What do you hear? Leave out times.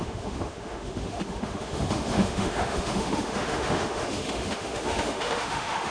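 Puffing Billy narrow-gauge steam train heard from a carriage, rolling on the rails with a clatter of wheels over the track.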